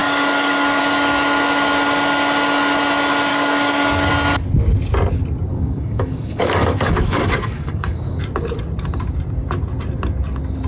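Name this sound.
blower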